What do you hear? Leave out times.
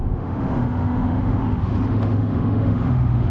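An engine running steadily, a loud low rumble with a constant hum.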